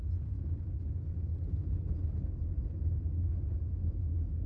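Steady low rumble of road and engine noise heard from inside a moving vehicle.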